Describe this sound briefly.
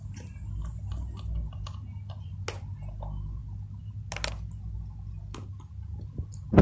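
Husky gnawing a hard plastic chew toy: scattered sharp clicks and crunches of teeth on plastic.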